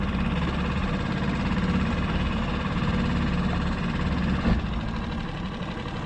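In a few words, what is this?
outboard motor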